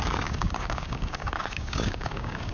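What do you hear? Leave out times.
Ice skates striding over glare lake ice, a dense run of sharp clacks and scrapes, with wind rumbling on the microphone.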